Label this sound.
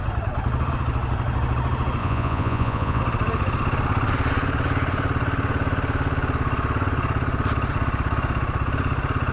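motorcycle engine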